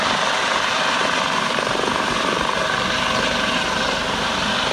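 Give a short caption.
US Coast Guard helicopter flying low over the surf, its rotor and turbine running steadily.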